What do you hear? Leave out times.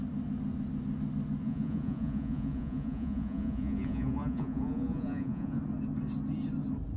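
Car driving along a road, heard from inside the cabin.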